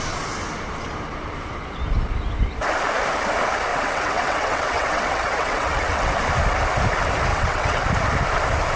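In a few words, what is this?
river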